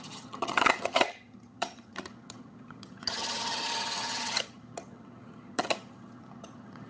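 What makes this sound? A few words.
film camera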